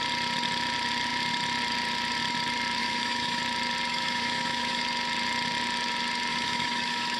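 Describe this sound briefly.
Hitachi DK522C-10 hard drive spinning with a steady whine while its heads seek rapidly back and forth under a seek test, a fast continuous chatter of head movements.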